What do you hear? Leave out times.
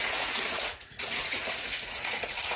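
Rummaging through loose small metal hardware.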